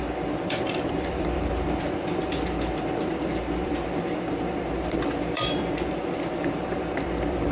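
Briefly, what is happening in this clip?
Scattered sharp clicks and light scrapes of a small metal hand tool picking at burnt component fragments on a speaker's power-supply board.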